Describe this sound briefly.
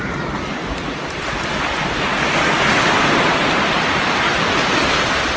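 Ocean surf.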